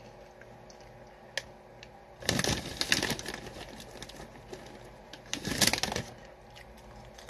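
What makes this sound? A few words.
snack bag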